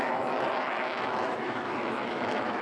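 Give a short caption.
MiG-21 LanceR's turbojet engine heard from the ground as the fighter climbs and turns overhead: a loud, steady rushing jet noise that swells and eases slightly.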